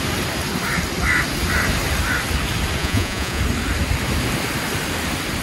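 Small sea waves washing onto a sandy shore, with wind, a steady hiss of surf. About a second in, a bird calls four times in quick succession.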